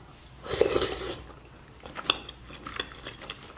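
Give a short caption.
Eating sounds of bakso: a meatball and noodles in spicy broth being slurped and chewed.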